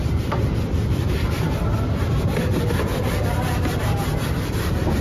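A cloth scrubbing foamy cleaner over a car's plastic interior door panel, a steady rubbing, with two sharp clicks, one about half a second in and one a little after two and a half seconds.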